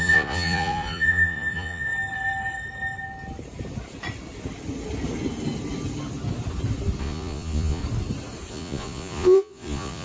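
A narrow-gauge steam locomotive's whistle sounds a steady blast that stops about three and a half seconds in. After it comes the low rumble and rail noise of the train moving slowly past. Near the end there is a short loud click and a brief drop-out.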